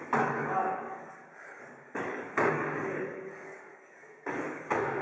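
Box jumps onto a plywood plyo box: three pairs of thumps about two seconds apart, the two in each pair about a third of a second apart, as the feet hit the floor and then the box. Each thump rings on in the bare room.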